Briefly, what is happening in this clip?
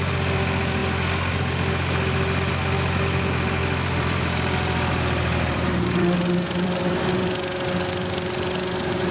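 Ford diesel tractor engine running steadily while driving a PTO rotary mower through grass.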